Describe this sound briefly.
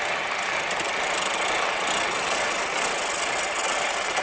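A gouge roughing down green wood spinning on a foot-powered treadle lathe: a steady, unbroken cutting sound.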